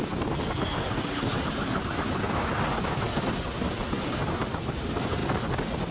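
Steady, loud wind rush buffeting the microphone of a camera on a motorcycle riding fast, with the motorcycle running underneath.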